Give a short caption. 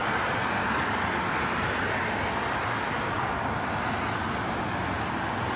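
Steady outdoor city background noise of distant road traffic, with three faint, short, high chirps.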